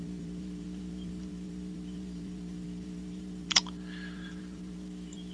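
Steady low electrical hum, with a single computer mouse click about three and a half seconds in.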